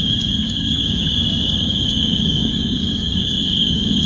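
Crickets trilling steadily, one continuous high-pitched note, over a faint low rumble.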